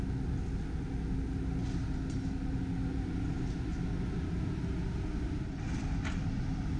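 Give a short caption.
Steady low rumble of the open deck of an aircraft carrier underway at sea, with a faint steady hum. It starts suddenly just after the opening and carries a few faint ticks; no gunfire.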